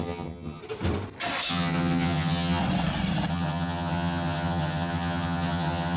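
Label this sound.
car engine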